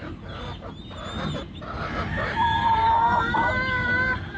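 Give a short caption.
Gamefowl roosters crowing.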